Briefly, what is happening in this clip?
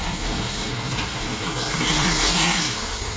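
Street traffic noise.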